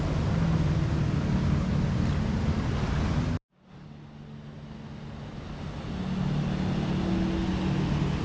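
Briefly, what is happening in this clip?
Steady rushing of water from a spa pool's bubbling jets and an artificial rock waterfall.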